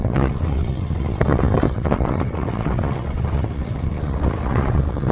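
A moving vehicle's steady low rumble, mixed with wind rushing over the microphone.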